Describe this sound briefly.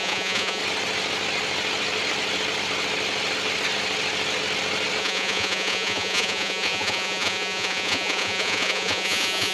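Band sawmill running steadily while its blade saws through a large sengon (Albasia) log: a continuous, unchanging machine drone with a steady hum.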